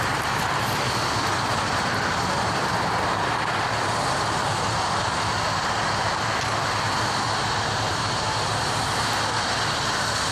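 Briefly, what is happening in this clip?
Steady freeway traffic noise, an even wash of passing vehicles with no distinct events.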